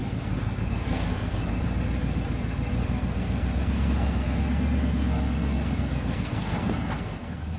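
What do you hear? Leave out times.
An off-road 4x4's engine runs at low trail speed, heard from inside the cab as a steady low drone mixed with rumble from the rough dirt track.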